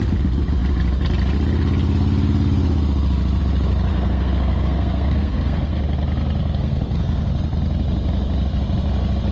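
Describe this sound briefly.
Clanks and knocks.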